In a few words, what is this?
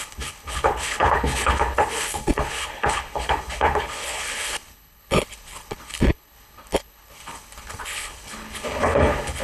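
wood rubbing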